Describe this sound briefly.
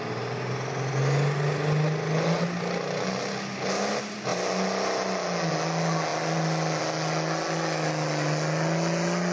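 Modified diesel farm tractor at full throttle pulling a weight-transfer sled.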